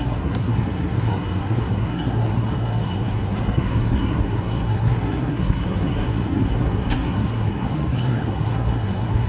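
Steady low rumble of a fire engine's diesel idling at the scene of a car fire, with a few faint sharp pops scattered through it.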